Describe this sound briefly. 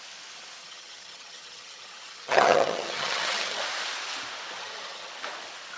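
A polar bear plunging into its pool.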